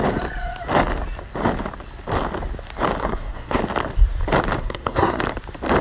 Soundscapes > Nature
Walking over black tarp while softly raining 10/23/2021
sound of walking over a large tarp while raining
bare-feet, farm, farmlife, field-recording, sof-rain, steps, walk, walking, walking-sound